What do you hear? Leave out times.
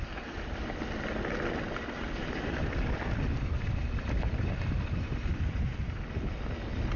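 Mountain bike riding down a rough enduro trail: wind buffeting the camera microphone over the rumble and rattle of tyres and bike on rough ground.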